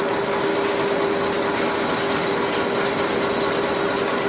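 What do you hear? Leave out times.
A4 paper rotary cutting machine running steadily, a constant mechanical hum with one held mid-pitched tone as its belts and rollers carry the paper through.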